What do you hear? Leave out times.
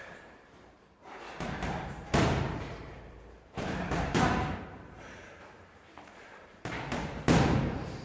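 Boxing gloves striking a hanging heavy bag in quick combinations of several punches.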